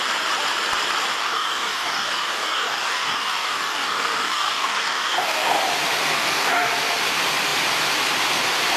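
Steady rushing, rattling noise of non-motorised slat treadmills turning under dogs running flat out. The sound changes abruptly about five seconds in.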